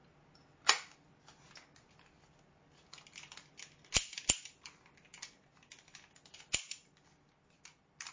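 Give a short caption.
Irregular clicks and knocks of a Wingun 708 CO2 revolver's grip and metal frame being handled and the grip pressed back into place, some clicks sharp and loud, others faint.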